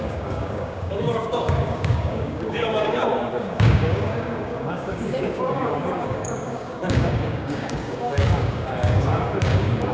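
A basketball bouncing on a hardwood gym floor several times at uneven intervals, each bounce a short thump that echoes in the hall.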